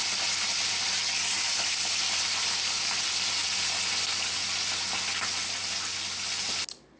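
Whole baacha fish sizzling as they fry in hot oil in a steel wok: a steady sizzle that cuts off suddenly near the end.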